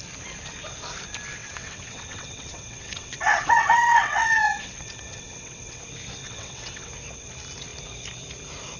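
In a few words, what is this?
rooster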